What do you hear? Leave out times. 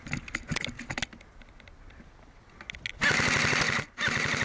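Airsoft gun firing on full auto.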